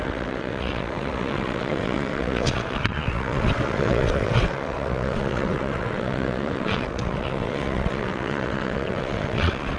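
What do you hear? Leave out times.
Whitewater rapids rushing and splashing around a kayak, with water and wind buffeting the microphone. A scattering of sharp knocks and splashes breaks through the steady rush.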